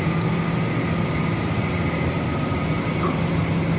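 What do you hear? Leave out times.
Coaxial-cable screening (taping) machine running steadily in production: a constant mechanical hum with a low drone and a faint high whine over it.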